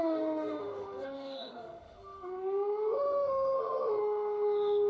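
Several long howls overlapping, their pitch sliding slowly down and fading about two seconds in; a new howl sets in soon after, steps up in pitch, then holds steady.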